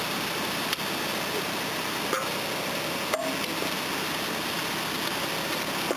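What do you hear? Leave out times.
Asphalt paver's diesel engine running steadily, with a handful of short, sharp knocks scattered through it.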